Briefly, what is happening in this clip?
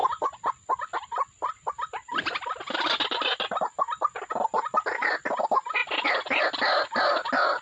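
White-breasted waterhens calling.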